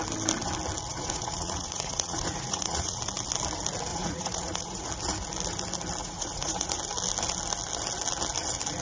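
Red-hot iron ball sizzling on the wet, melting neck of a water-filled plastic bottle: a steady hiss of steam with fast, irregular crackling throughout.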